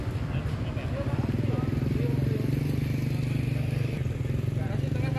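A motor vehicle engine running steadily, its drone swelling between about one and a half and four and a half seconds in and easing near the end.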